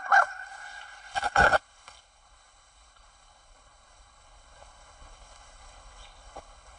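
Turkey call yelps: two loud, pitched yelp notes in the first half second, their tone ringing on and fading over about a second. Then quiet outdoor air.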